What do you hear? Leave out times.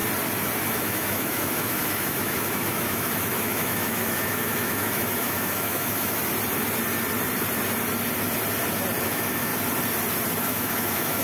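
Steady industrial machinery noise from a steel plant: a constant mechanical drone with faint steady hum tones running through it.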